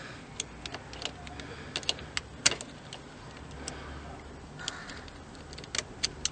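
Irregular sharp metallic clicks and taps as pliers grip and work at a bicycle brake lever's clamp on the handlebar, the loudest click a little under two and a half seconds in.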